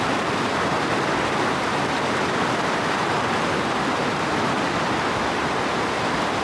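Steady rushing noise, even throughout with no distinct events.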